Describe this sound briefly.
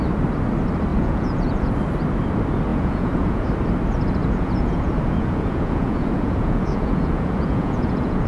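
Steady low outdoor background rumble with faint, short high chirps scattered through it.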